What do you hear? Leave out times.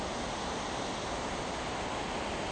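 Steady rushing of a shallow river rapid close by, whitewater running over rocks with an even, unbroken hiss.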